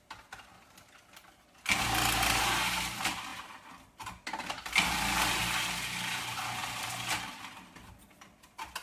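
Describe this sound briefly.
Food processor motor running as it shreds chunks of cauliflower through its grating disc. It runs in three spells.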